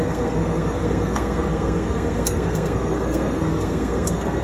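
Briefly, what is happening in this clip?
Steady hum and hiss of equipment-room ventilation and cooling fans, with a few faint small ticks as screws are started by hand into a fan's threaded inserts.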